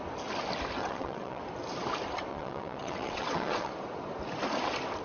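Small waves lapping onto a sandy riverbank, with the river rushing steadily behind. The wash swells about every second or so.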